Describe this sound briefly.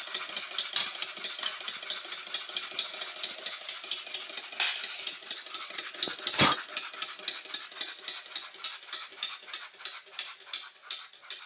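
Miniature live-steam engine running: a rapid, even clatter of piston strokes and valve gear.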